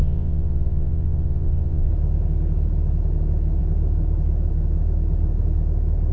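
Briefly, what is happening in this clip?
Vehicle engine idling steadily, heard from inside the cab as a low, even hum.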